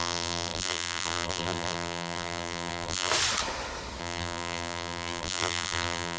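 Daisy Powerline 5501 CO2 blowback BB pistol fired four times, roughly two and a half seconds apart. Each shot is a sharp crack followed by a lighter click or two.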